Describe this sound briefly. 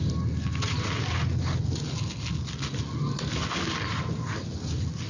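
Hands squeezing and crumbling a gritty grey sand-and-grit mix, the grains grinding and pouring through the fingers, with scattered sharp crackles.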